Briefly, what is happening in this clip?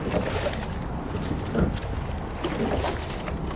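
Single scull under way: water washing along the hull and wind on the microphone.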